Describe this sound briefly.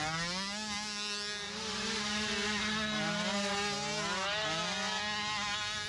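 Small engines of youth micro ATVs revving up and easing off as several quads pass one after another, the pitch rising and falling again and again.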